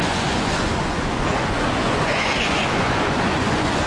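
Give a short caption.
Ocean swell surging and breaking white against a rock ledge, a steady heavy wash, with wind rushing over the microphone.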